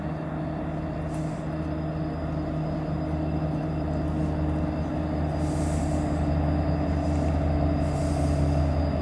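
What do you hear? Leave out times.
Renfe Class 334 diesel locomotive hauling a Talgo train, its engine drone growing steadily louder as it approaches.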